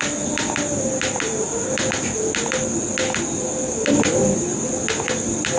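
Plastic navigation key of a keypad mobile phone being pressed repeatedly with a thumb, each press giving a double click, press then release, about eight times at a steady pace. One press about four seconds in is a little louder.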